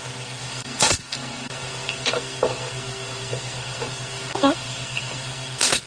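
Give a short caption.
Wooden cart parts knocking against a wooden workbench during assembly: scattered light knocks and clatters.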